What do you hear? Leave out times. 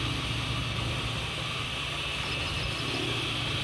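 Steady chorus of insects, an even high buzzing that does not change, over a low steady hum.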